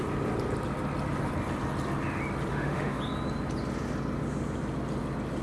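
Narrowboat engine running steadily, a constant drone while the boat is under way.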